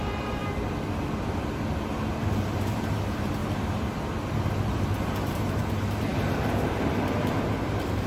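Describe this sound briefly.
Electric arc welding on a steel tank cover: a continuous crackling buzz from the arc over a low mains hum from the welder, the hum dropping out briefly a few times.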